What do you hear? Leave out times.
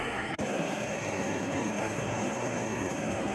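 Turbofan engines of an Airbus A310-300 airliner running at idle on the apron as it is parked: a steady jet roar with whining tones that slide slowly in pitch.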